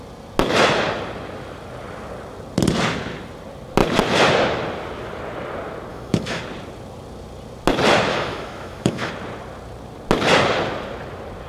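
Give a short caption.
Phantom Phantasm Premier, a 20-shot consumer fireworks cake, firing.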